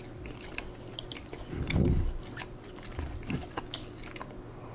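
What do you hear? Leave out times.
Close-up chewing and mouth sounds of two people eating baked samsa pastries.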